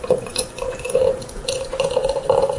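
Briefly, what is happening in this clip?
Thick pureed hot sauce pouring and dripping from a blender jar into a glass bottle.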